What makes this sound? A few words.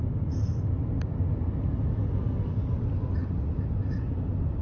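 freight train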